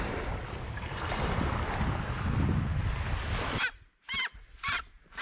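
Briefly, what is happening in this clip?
Small waves washing onto a sandy shore, with wind on the microphone.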